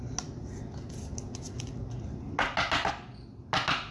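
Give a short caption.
Trading card packs being handled: foil wrappers crinkling and tearing, and cards rustling and clicking against each other.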